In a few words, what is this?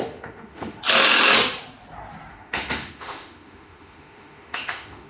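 cordless drill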